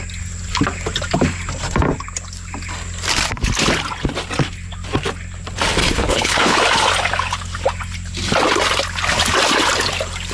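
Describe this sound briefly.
Wooden deck planks of a canoe knocking as they are handled and lifted.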